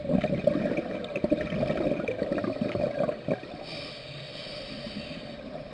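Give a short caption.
Scuba diver breathing through a regulator underwater.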